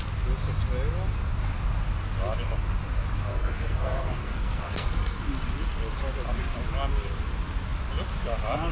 essen, city park, boule player
In the evening a group of men playing boule on the foot path.
The sound of the players comments, the clicking metall balls, a jogger passing by and some pigeon calls.
Projekt - Klangpromenade Essen - topographic field recordings and social ambiences
Essen, Germany, 9 June, ~23:00